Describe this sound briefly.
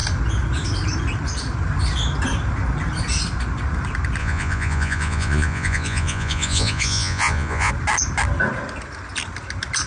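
Black-winged lovebirds making short, faint chirps among scattered clicks and taps, over a low steady hum.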